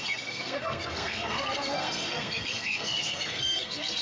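Dense chorus of many birds calling at once: a constant mass of high, quick chirps and squeals with a few lower calls mixed in.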